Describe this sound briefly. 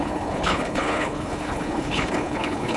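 Jeep Wrangler JK Rubicon engine running steadily at low revs while the Jeep crawls up a rock step under load. A few brief sharp sounds come through over the steady hum.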